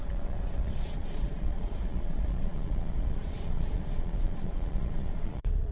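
Ice scraper rasping across a frosted car windshield in several short strokes, heard from inside the cabin over the steady hum of the Peugeot 206's idling engine.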